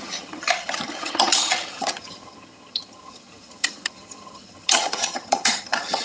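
Handling noise: scattered light clicks and knocks from hands on the plastic housing of a chainsaw, busier near the end, over a faint steady hum.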